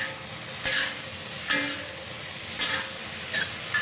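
Vegetables sizzling in a hot wok while a metal wok spatula stir-fries them, scraping and clanking against the pan about six times, the sharpest clank about one and a half seconds in.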